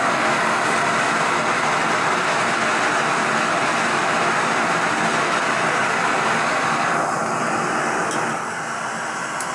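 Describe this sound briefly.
Two handheld gas torches firing into a small crucible furnace, with a steady loud hiss of burning gas.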